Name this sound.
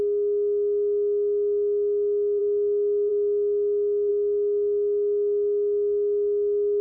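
test tone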